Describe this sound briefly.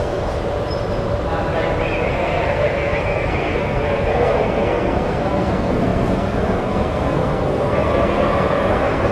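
A steady, loud mechanical drone with a humming tone.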